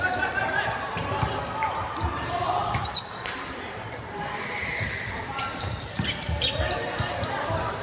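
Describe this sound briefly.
Indoor volleyball play echoing in a large hall: players' calls and shouts, sharp hits of the ball and feet on the hardwood court, and a few short whistle blasts.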